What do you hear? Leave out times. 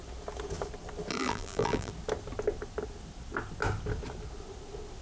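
Scattered small plastic clicks and light rustles as the ice maker's wiring plugs are handled and pushed into the freezer door sockets.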